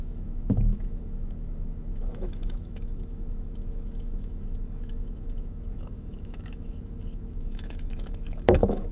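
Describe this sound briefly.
A few sharp clicks and clinks of a glass and small objects being handled.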